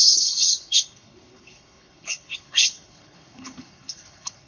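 Baby macaque crying in distress: a loud, harsh, high shriek in the first second, then a string of short, high squeaks.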